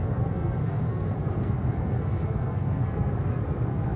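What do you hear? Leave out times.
Steady low rumble of cabin noise inside a Boeing 777-300ER airliner: engine and airflow noise heard from the passenger cabin.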